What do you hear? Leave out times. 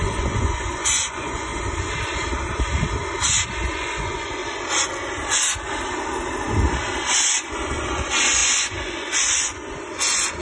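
Oxy-acetylene cutting torch hissing as it cuts a steel pipe.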